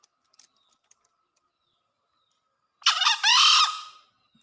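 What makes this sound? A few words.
junglefowl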